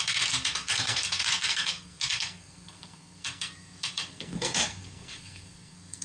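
Rapid clicking of typing on a computer keyboard, which stops about two seconds in. A few separate clicks follow, the loudest a sharp knock about four and a half seconds in.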